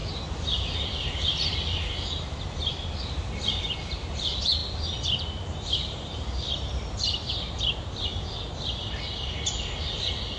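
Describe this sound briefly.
Small songbirds chirping and calling over and over, many short notes, over a steady low background rumble.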